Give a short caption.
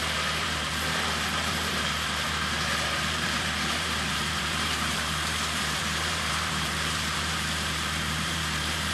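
Diesel-engined disc-type wood chipper running steadily at constant speed while leafy branches are fed through it: a steady engine drone with a constant higher hum over it, with no change in load.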